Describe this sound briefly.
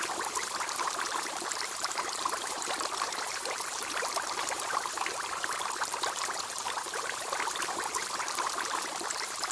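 Aquarium's external filter outflow: a steady, even trickling of water into the tank.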